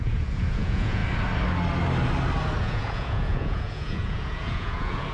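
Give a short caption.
1979 Scorpion Whip TKX snowmobile's two-stroke Cuyuna engine passing on the trail.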